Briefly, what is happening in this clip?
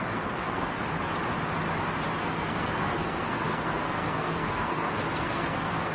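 Steady cabin noise of an Airbus A320 airliner in flight: an even rush of airflow and engine noise with a low, constant hum underneath.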